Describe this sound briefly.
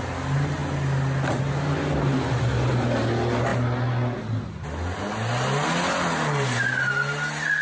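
Fiat Punto engine held at high revs while its front tyre spins on wet concrete in a burnout, sending up tyre smoke.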